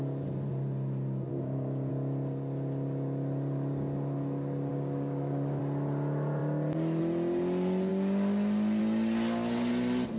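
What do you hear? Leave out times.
Mitsubishi Lancer Evolution X's turbocharged four-cylinder with an open wastegate dump and titanium exhaust, heard from inside the cabin.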